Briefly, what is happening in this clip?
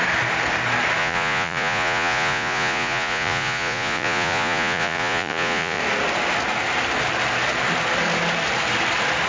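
HO scale model train running on the layout's track, a steady whirr of motor and wheels on the rails.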